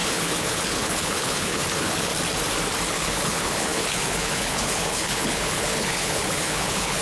recorded june 22nd, 2008, around 10 p. m.
project: "hasenbrot - a private sound diary"
Waldbröl, Germany